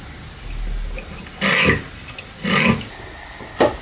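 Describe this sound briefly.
Marking knife drawn along a square across a wooden rail to score shoulder lines.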